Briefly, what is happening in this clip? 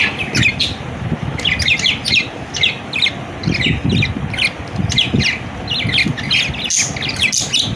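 Blue budgerigar chirping and chattering in quick runs of short, high calls with brief pauses between runs.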